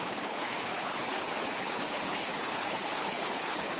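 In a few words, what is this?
river rapids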